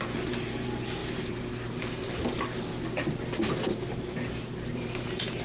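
Steady low hum with scattered light knocks and clicks, typical of things being handled and set down on a table.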